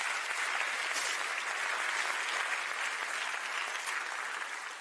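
Large audience applauding steadily, the clapping beginning to die away near the end.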